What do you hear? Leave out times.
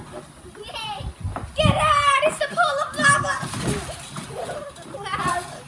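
Children shouting and squealing while bouncing on a backyard trampoline, with scattered dull thuds from the jumps.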